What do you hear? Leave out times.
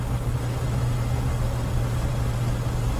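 Steady flight-deck noise of a Boeing 727-100F in the climb: the drone of its three JT8D turbofans and the rush of air over the cockpit. It is loud and unchanging, strongest at the low end with an even hiss above.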